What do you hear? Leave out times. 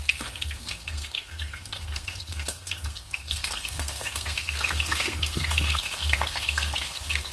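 Fish fingers shallow-frying in hot oil in a pan: a steady sizzle with frequent small crackles.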